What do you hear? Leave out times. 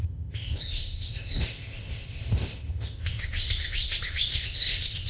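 Male olive-backed sunbird singing in long, rapid, high-pitched twittering phrases, one after another with short breaks between them.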